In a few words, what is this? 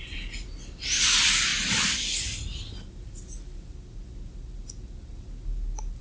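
fingernail tapping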